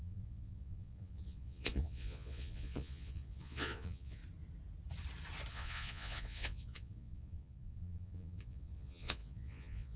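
Paper stickers being peeled from a sticker book sheet and handled: two stretches of dry paper rustling, with a sharp tap about one and a half seconds in and a smaller one near the end, over a low steady hum.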